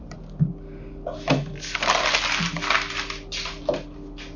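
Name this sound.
paper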